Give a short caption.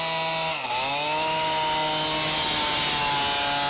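Two-stroke scooter engine with an Athena 80cc big-bore kit accelerating at full throttle.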